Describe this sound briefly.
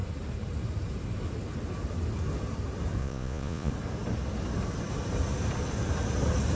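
Small steam tank locomotive hauling a train of coaches, approaching and passing close by. Its low rumble grows steadily louder.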